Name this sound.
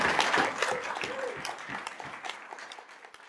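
applause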